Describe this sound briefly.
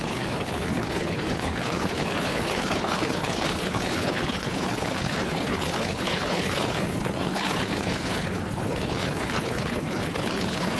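Drone's electric motors and propellers humming steadily under heavy wind noise on the microphone.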